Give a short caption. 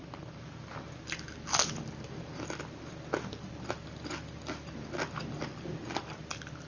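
Close-miked chewing and wet mouth sounds of someone eating pulao rice and chicken curry by hand, with many short sharp smacks and clicks.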